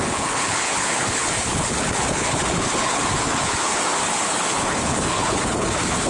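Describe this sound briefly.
Heavy tropical downpour: a loud, steady, even rush of rain pouring onto trees and foliage.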